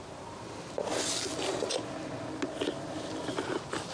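Plastic engine-oil bottle handled in nitrile-gloved hands: a sharp click about a second in, then rustling and several light clicks of the plastic as the bottle is turned spout-down.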